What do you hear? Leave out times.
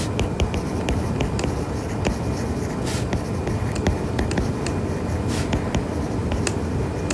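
Stylus tapping and scratching on a tablet screen while handwriting a line of text: faint, many small sharp ticks over a low steady hum.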